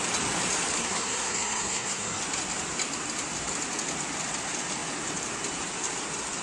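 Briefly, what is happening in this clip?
Hail and heavy rain coming down in a hailstorm: a dense, steady hiss of falling ice and water.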